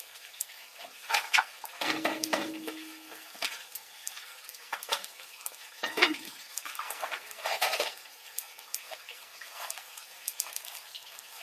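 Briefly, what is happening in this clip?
Firewood crackling and popping in open stove fires, irregular sharp snaps.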